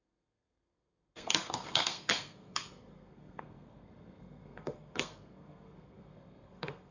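Dead silence for about a second and a half, then a quick run of sharp clicks and knocks, followed by a few single clicks over a faint steady hum.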